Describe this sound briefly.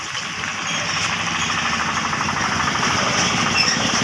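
Chilli fritters in batter sizzling in hot oil in an iron kadai, with a steady low rumble underneath.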